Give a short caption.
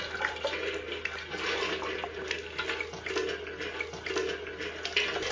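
Water poured from a brass jug over a person's feet, splashing and pattering into a brass basin with a perforated centre.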